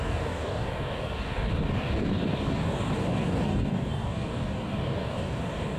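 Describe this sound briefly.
Boeing 737-800 jet engines (CFM56) running during the landing roll-out.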